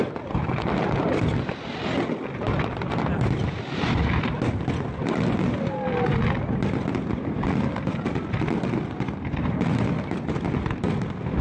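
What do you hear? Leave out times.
Fireworks display: aerial shells launching and bursting in quick succession, a dense run of bangs and pops that goes on without a break.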